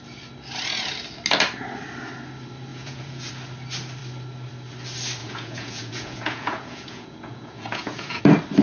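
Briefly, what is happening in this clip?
Hands handling hard plastic model parts on a wooden workbench: rustling, light clicks and taps, with a pencil being set down.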